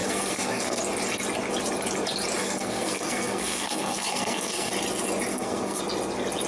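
Liquid being poured into a blender pitcher over chopped vegetables: faint trickling with a few small splashes.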